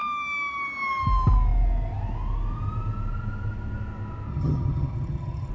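Emergency vehicle siren wailing in the street, its pitch falling, then swooping up and down again, over a low engine and traffic rumble. There is a sharp low bump about a second in.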